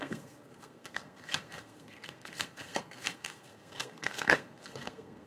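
A tarot deck being shuffled by hand: a string of irregular light card flicks and snaps, one louder snap about four seconds in.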